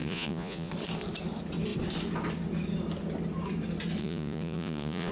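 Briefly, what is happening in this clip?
Poodle mother and puppies scuffling in play on a rug: a quiet patter of paws and claws with scattered light clicks, over a steady low hum.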